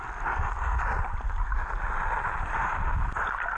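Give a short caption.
Seawater moving around a GoPro Session held underwater: a steady muffled wash with frequent low surges and small clicks.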